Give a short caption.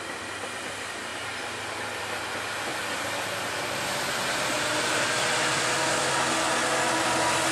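GO Transit commuter train departing.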